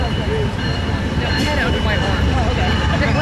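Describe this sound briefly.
Indistinct voices of people talking over a steady low rumble.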